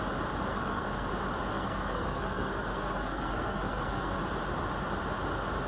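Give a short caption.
Mountain stream flowing over a small cascade and rocky shallows: a steady, even rush of water.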